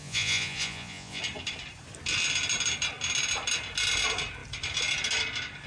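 Old rusty iron gate being swung, its hinges grinding in four ratchety strokes, followed by a couple of sharp metal clicks near the end.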